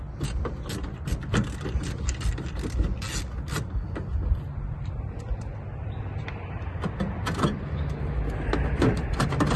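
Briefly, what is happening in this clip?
Irregular sharp clicks and light knocks of a hand tool being worked inside the rear compartment of an RV refrigerator, over a steady low rumble.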